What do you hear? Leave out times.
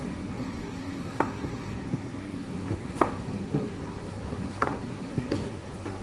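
Knife cutting a lime on a wooden chopping board.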